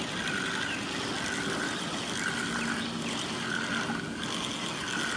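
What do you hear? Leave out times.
Outdoor lakeshore ambience.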